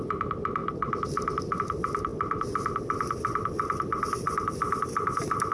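A rapid, evenly repeating pulsed tone, about five or six pulses a second, over a steady low hum.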